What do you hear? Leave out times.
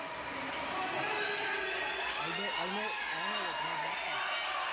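Youth ice hockey in a rink: spectators talking and calling out over the play, with a few sharp thuds of the puck and players hitting the boards.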